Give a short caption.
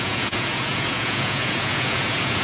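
Steady factory-floor din of an engine assembly shop.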